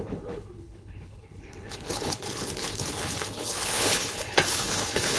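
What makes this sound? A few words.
paper wrapping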